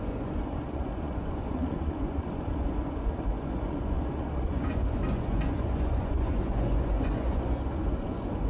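Kitchen knife chopping on a plastic cutting board: a few sharp taps between about four and a half and seven seconds in, over a steady low background rumble.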